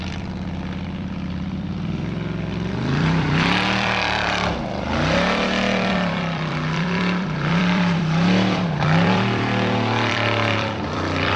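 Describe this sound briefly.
Formula Offroad racing buggy's engine revving hard and unevenly as it climbs a steep hill, heard loud from an in-car camera, its pitch rising and falling with the throttle.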